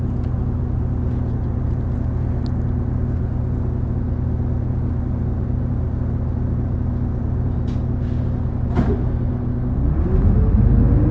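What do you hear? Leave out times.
Mitsubishi Fuso Aero Star city bus (LKG-MP37FKF) diesel engine idling steadily while the bus stands.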